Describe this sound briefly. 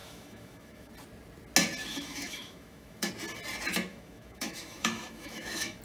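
Metal spoon scraping and rubbing inside a stainless steel pot, skimming congealed fat off chilled broth, in three strokes.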